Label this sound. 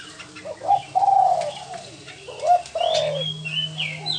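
dove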